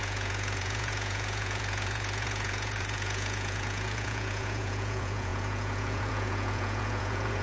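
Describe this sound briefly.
Diesel injection pump test bench running with an inline injection pump mounted on it, a steady deep hum.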